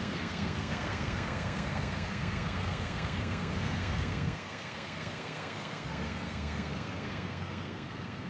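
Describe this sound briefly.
Steady rain on a wet street mixed with traffic noise and a low, steady engine hum.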